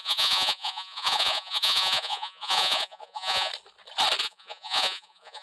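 Sound-book speaker playing a recorded dinosaur eating effect: about eight loud crunching chomps, a little more than one a second, the sound sitting mostly in the upper range as a small speaker gives it.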